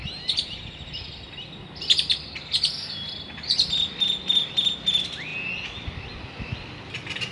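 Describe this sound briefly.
Several wild birds calling at once, with many short chirps and whistled notes overlapping.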